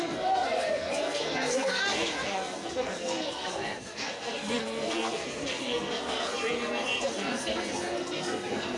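Several people's voices overlapping throughout, talking and calling out at once, with no single speaker standing out.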